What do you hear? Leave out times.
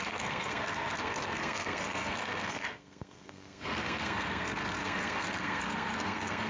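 Steady hiss and crackle of a 1930s optical film soundtrack with no speech.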